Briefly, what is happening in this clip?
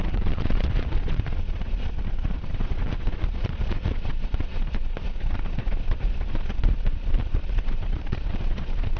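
Wind rushing over the microphone of a moving motorcycle: a steady low rumble with the motorcycle's engine and road noise beneath it.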